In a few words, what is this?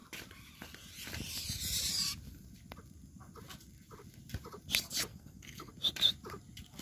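coucal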